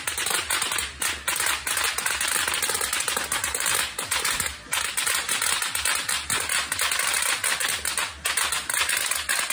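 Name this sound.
firecrackers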